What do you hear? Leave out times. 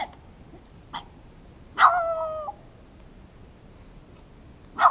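A small tan Shiba-type dog barking.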